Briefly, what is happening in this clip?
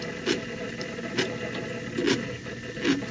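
A crisp pickled cucumber slice being bitten and chewed close to the microphone.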